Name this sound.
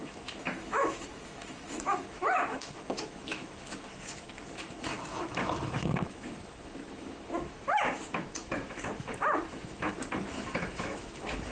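puppy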